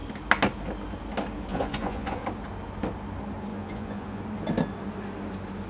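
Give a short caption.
Hand tools clinking and knocking on the steel bolts, nuts and mounting brackets of a motorcycle crash bar as it is bolted on.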